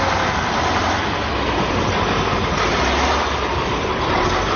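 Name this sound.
truck engine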